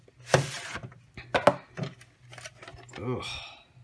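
A plastic VHS cassette and its case being handled: several sharp clicks and knocks as the tape is taken out, with a short grunt near the end.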